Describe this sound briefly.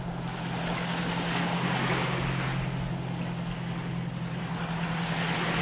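Surf washing on a lava-rock shore.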